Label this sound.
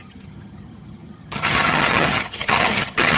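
plastic bag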